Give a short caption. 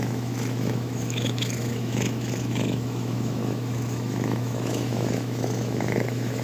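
Domestic cat purring steadily and continuously while being stroked, a low even purr.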